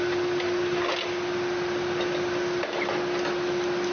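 Clecos being fitted with cleco pliers into the pre-drilled holes of an aluminium flaperon assembly: a few scattered, sharp metal clicks over a steady background hum.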